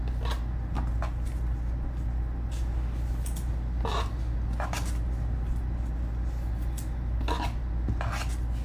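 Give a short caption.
Trading cards being handled, with scattered faint clicks and rustles of card stock over a low steady hum.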